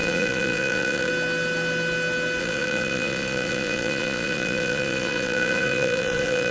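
Tormach CNC mill's spindle running with a steady whine in several pitches while it machines a small plastic block under flood coolant. It grows a little louder about five seconds in.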